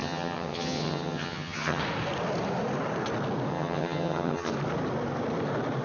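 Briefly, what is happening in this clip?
Skateboard wheels rolling fast over a smooth skatepark floor and ramps, a steady grinding rumble, with a few sharp board impacts.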